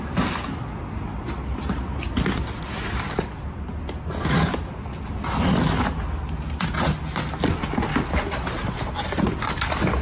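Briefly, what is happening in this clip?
A cardboard shipping box being handled and opened: scattered knocks, scrapes and crackles of cardboard flaps, packing tape and plastic wrap.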